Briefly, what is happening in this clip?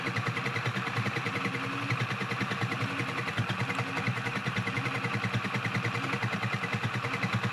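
Battery-powered Sew Cool toy sewing machine running continuously, its needle mechanism making a rapid, even clatter over a steady motor hum as fabric is fed through.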